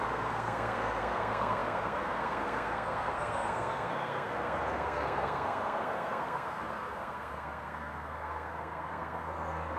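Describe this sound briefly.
Road vehicles going past: a steady engine drone and tyre noise.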